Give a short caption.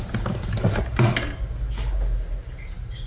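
Oster rotating waffle maker being turned over by its handle and its lid swung open.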